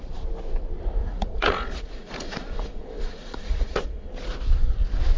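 Handling noise as gear is strapped under the bungee cords on a kayak deck: two sharp clacks about two seconds apart, with a few lighter ticks, over a steady low rumble of wind on the microphone.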